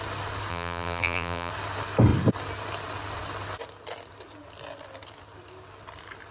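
Sauce squeezed from a squeeze bottle onto noodles in a wok: two short sputtering squirts about two seconds in, over a steady hiss that drops away just before the middle.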